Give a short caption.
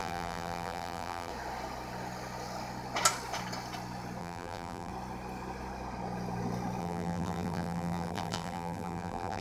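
John Deere mini excavator's diesel engine running steadily, swelling and easing as the hydraulics work the boom and bucket. A few sharp clanks and knocks come now and then.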